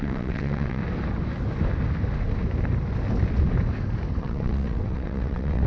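Wind rushing over the microphone with the steady rumble of a Polygon Siskiu D7 mountain bike's tyres rolling over a dirt trail, with faint scattered clicks and rattles.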